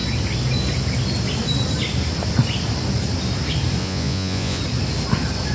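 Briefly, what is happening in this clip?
Steady high-pitched insect chirring over low outdoor background noise, with a few faint clicks.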